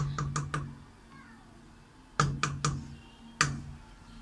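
Wooden spoon knocking against a stainless steel stockpot while stirring a stew: a quick run of about five knocks, three more about two and a half seconds in, then single knocks later on.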